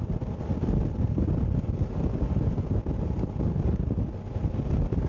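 Heavy wind buffeting on the microphone aboard a fast sports cruiser running at speed into the wind over light chop. Underneath is the steady drone of its twin Mercury diesel engines and the hull.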